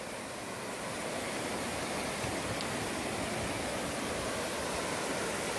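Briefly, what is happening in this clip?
Fast-flowing river rushing over rapids, a steady rush of water.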